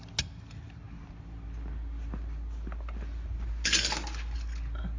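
Metal hand tools being handled, clinking: a sharp click soon after the start, then a brief loud clatter about four seconds in, over a low steady hum.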